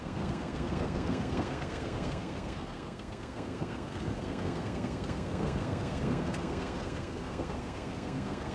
Digulleville, France - Semaphore
Wind and rain inside the semaphore (windows closed), Zoom H6
12 January 2017